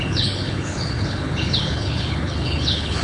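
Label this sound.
birds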